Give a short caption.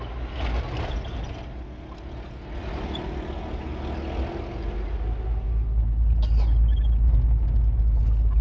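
Steady low rumble of a vehicle's engine and tyres, heard from inside the cab on a rough dirt track, with occasional knocks and rattles from bumps.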